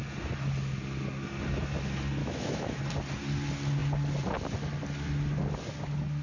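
Small boat's outboard motor running steadily at speed, a constant drone, with wind buffeting the microphone and water rushing past the hull. A couple of short knocks or splashes about two and a half and four and a half seconds in.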